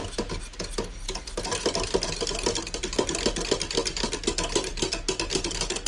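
A utensil whisking an eggnog custard base in a saucepan over the heat, with rapid, rhythmic clinking and scraping strokes against the pan, several a second.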